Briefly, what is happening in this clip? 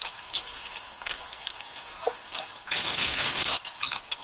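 Thin metal sheet being worked by hand.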